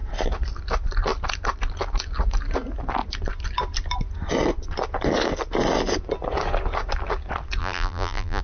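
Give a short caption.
Close-miked eating: chewing and crunching.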